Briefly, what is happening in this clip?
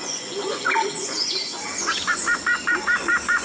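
Tropical nature ambience of birds chirping and calling.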